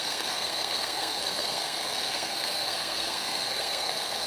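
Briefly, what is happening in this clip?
Homemade 12-volt smoke generator running: its small pump motor gives a steady high whine over a hiss, with scattered faint ticks.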